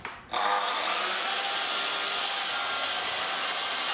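Sliding miter saw running with its dust extraction: a steady whirring rush that starts about half a second in and holds level.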